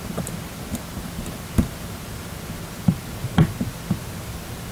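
Small metal parts of a spinning reel's line roller clicking and tapping against each other as they are taken apart by hand: a handful of short, light clicks, the loudest about three and a half seconds in.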